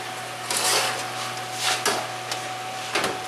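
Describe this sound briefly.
Oven door opened and a metal cookie sheet pulled out across the oven rack: a series of clanks and scrapes.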